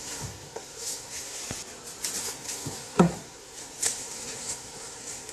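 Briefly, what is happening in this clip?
Tinsel wand toy rustling in short bursts as Maine Coon kittens bat at it, with scattered thumps of paws landing on a wooden table.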